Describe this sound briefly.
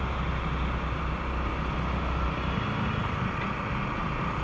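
Steady riding noise from an old Honda Vario 125 scooter moving through traffic on a wet road: wind rushing over the microphone, with a low rumble that comes and goes in long stretches, over the scooter's single-cylinder engine and tyre noise.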